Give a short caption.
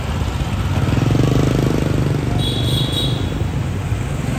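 Street traffic.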